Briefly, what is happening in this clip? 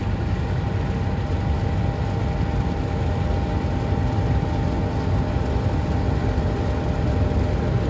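John Deere combine harvester running under load while cutting a crop: a steady engine and machinery drone with a constant whine, growing louder as it comes closer.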